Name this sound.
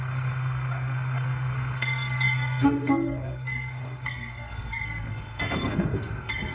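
diesel locomotive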